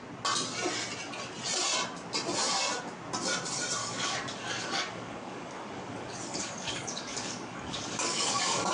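A metal spatula clinking and scraping in a metal kadhai while water is poured in from a steel bowl to thin the fried masala into curry gravy. Sharp clinks come at the start and about half a second in, scattered knocks follow, and a louder cluster of clatter comes near the end.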